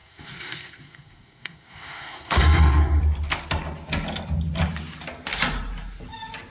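Interior doors being opened by hand: a round knob turned and a lever handle pressed, with latch clicks and knocks. A sudden loud thump about two seconds in is the loudest sound, and a short rattle comes near the end.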